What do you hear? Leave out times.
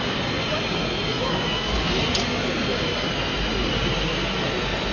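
Radio-controlled scale model Liebherr 754 crawler dozer driving and pushing soil.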